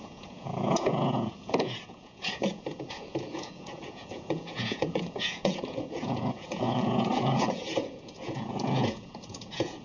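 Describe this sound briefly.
Small dog growling in irregular rough bursts as it bites and tugs at a push broom, with knocks and scrapes from the broom head on the doormat and floor.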